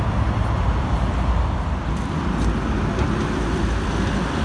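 Steady road traffic on a wide multi-lane city street: cars passing, a continuous low rumble of engines and tyres.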